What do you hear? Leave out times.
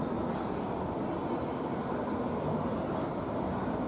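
Hong Kong MTR Light Rail car running on its tracks, a loud steady rumble with a low hum.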